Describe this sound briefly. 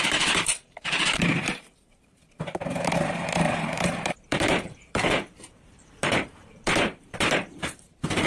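Wood chisel cutting into a plank.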